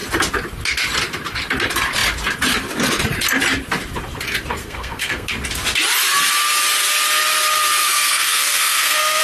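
Small clicks and knocks of parts being handled and fitted onto a motorcycle's chrome front-fork tube. About six seconds in, a steady hiss with a faint high whistle starts abruptly and cuts off near the end.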